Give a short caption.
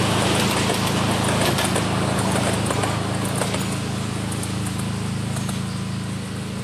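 Engine of a miniature railway's SNCF-outline diesel locomotive running steadily as it hauls a passenger train away, its hum fading gradually.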